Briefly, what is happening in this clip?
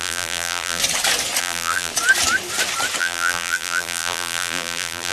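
Zebu cattle hooves sloshing and splashing through a flooded, muddy corral in the rain.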